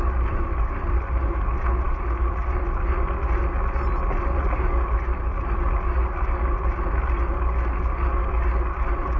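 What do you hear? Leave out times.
Steady, heavy low rumble of riding noise from a mountain bike, wind and trail vibration on a GoPro Hero4's microphone, muffled above the low end.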